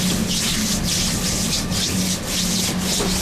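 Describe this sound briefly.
Oiled hands rubbing and kneading the skin of a lower leg during a massage: a continuous run of many quick, soft swishing strokes.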